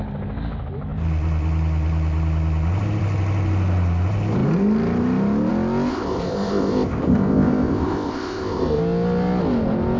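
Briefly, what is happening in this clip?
Race truck engine heard on board. It starts with a low, steady drone.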